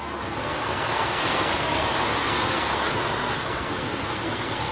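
Steady rumble of a vehicle on the move.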